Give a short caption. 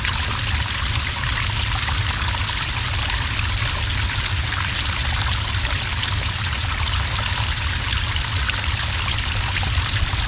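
Small cascade of water pouring onto sand, a steady, unbroken rush of flowing and splashing water.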